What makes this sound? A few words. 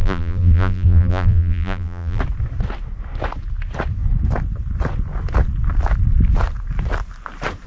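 footsteps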